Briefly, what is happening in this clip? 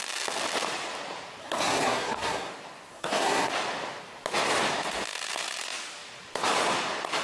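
Celtic Fireworks Beijing Blitz 36-shot barrage cake firing, each shot bursting into a crackling peony.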